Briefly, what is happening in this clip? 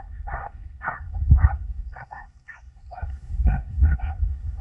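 Hunting hounds giving tongue.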